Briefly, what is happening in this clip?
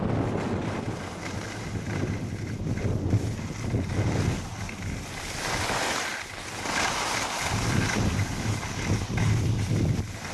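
Wind rushing over the microphone of a moving skier, swelling and dipping in gusts, mixed with the hiss and scrape of skis running over the snow.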